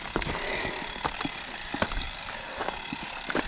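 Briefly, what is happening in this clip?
Mountain bike ridden over a rough single-track trail: tyres rolling over dirt and stones, with irregular knocks and rattles from the bike.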